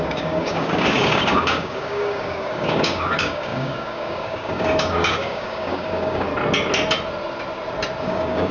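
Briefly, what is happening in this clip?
Winch slowly pulling a stalled old truck: a steady motor whine with repeated sharp knocks and clunks throughout.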